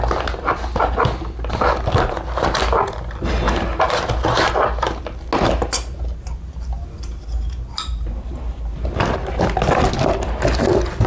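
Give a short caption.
A cardboard box being cut and opened by hand with scissors: irregular clicks, snips, scrapes and rustles of cardboard.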